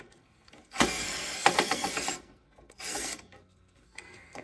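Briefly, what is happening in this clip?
Hercules cordless drill/driver backing out the screws that hold the printer's air pressure pump. It runs in three bursts: a longer one ending in rapid clicking, a short one, and another medium one, with small clicks of screws and hands between.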